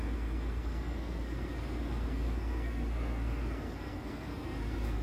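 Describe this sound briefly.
Truck engine running with road noise, heard from inside the cab while driving slowly in traffic: a steady low rumble that swells and eases a little.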